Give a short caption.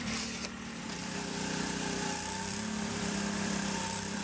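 Excavator engine running steadily while it works a rail-sleeper attachment.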